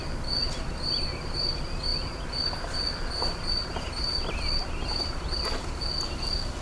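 A cricket chirping steadily, about two high chirps a second, over a constant low rumble, with a few faint shorter chirps scattered through.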